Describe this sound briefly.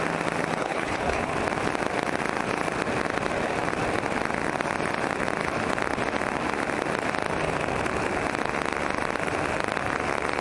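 OS .40 glow engine of a model airplane, heard through the small camera mounted under the fuselage: a steady, dense buzz. The engine keeps running as the plane lands and rests on the grass.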